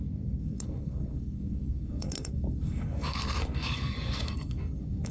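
Baitcasting reel whirring in two short bursts about three seconds in, with a few sharp clicks, as a hooked fish is played on a bent rod.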